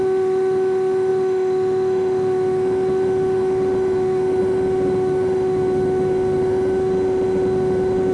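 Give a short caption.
A steady electrical whine at one pitch with overtones.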